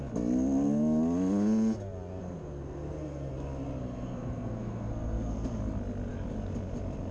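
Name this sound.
dirt bike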